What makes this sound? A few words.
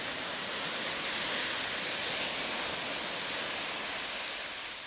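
ocean waves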